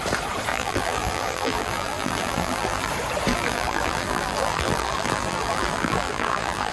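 Steady rush of flowing creek water, with scattered irregular footsteps on the trail.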